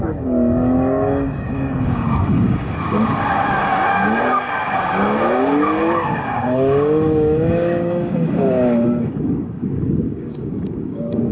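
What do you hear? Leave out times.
BMW E46 M3's straight-six, through its new Rogue Engineering exhaust, revving up and falling back again and again as the car is driven hard around an autocross course.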